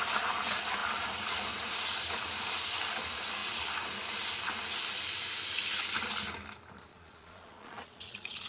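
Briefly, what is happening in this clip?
Kitchen tap running into a stainless steel pot of soaked soybeans in a steel sink, the water churning as a hand rubs the beans.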